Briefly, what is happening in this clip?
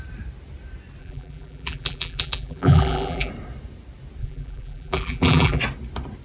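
Small sharp metallic clicks and taps from handling a disassembled pin-tumbler lock: tweezers and tiny lock pins and springs on a plastic pin tray, with a tool working at the brass cylinder. The clicks come in quick clusters of three or four, with a couple of soft rustling sounds in between.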